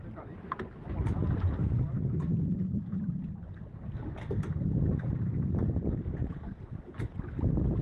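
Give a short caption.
Wind buffeting the microphone aboard a small open boat at sea, a low rumble that swells in three gusts, with scattered sharp knocks.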